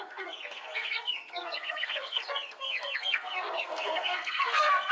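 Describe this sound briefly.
A flock of young chickens calling all together, many short overlapping calls.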